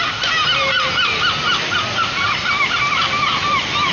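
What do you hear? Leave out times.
Geese honking.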